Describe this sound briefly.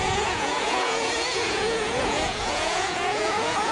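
Several 1/8-scale nitro RC truggy engines racing, a high-pitched buzz that keeps rising and falling as the trucks accelerate and back off.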